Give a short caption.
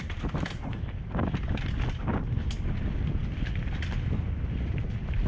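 Wind buffeting the microphone of a helmet-mounted camera during a fast mountain-bike descent on a dirt trail, a steady low rumble. Frequent short clicks and rattles from the bike run through it as it goes over the rough ground.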